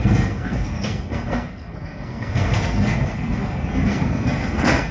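Delivery lorry's diesel engine idling with a steady low rumble; a single sharp knock near the end.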